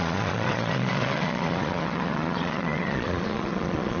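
Outdoor street noise with a low engine hum that fades out about a second in, leaving a steady background hiss.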